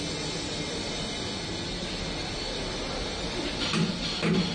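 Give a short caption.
Compressed air hissing steadily from an air-hose chuck held on a car tyre's valve as the tyre is inflated.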